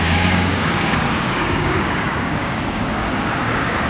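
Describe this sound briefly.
Road traffic: cars driving past on the road, a steady tyre and engine noise that swells as they pass.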